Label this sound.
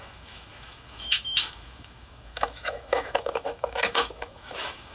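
alarm panel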